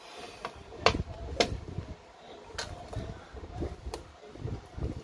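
Handling noise from a disassembled smartphone and its back cover: a few sharp clicks and taps of plastic parts against a table, the loudest two about a second and a half and one and a half seconds in, over a low background rumble.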